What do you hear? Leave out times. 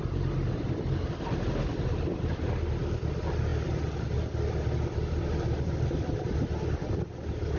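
Motor vehicle running steadily down a road, with engine and road noise heard from inside its open-sided cabin.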